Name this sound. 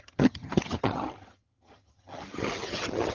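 adhesive tape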